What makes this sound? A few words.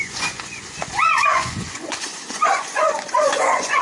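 animal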